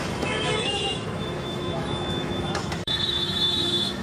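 Busy street traffic with a vehicle horn sounding, steady and high, over the last second, and voices in the background.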